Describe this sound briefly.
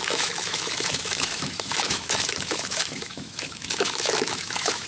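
Dry cement-sand lumps crushed and crumbled by hand over a bucket: gritty crunching, and powder and grit pouring and trickling back in. It comes in repeated bursts with short lulls.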